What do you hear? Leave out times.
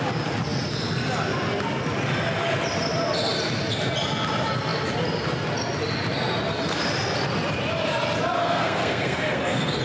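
Busy gym during a basketball game: a ball dribbling on the hardwood court and steady crowd chatter in the echoing hall.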